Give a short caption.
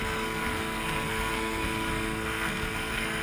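Personal watercraft (jet ski) engine running steadily at speed.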